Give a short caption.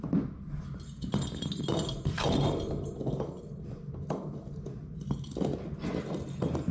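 A Labrador retriever puppy moving right against the microphone: scattered knocks, thumps and rustling on a fleece blanket, uneven in loudness, over a steady low hum.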